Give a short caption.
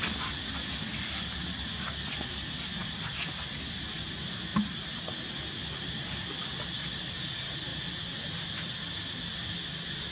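Steady, high-pitched buzzing of an insect chorus that swells and fades in a slow, even pulse.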